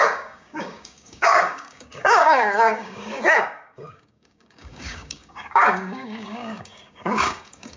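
Large black dog barking repeatedly, a short bark every second or two, with two longer wavering cries, one about two and a half seconds in and one about five and a half to six and a half seconds in.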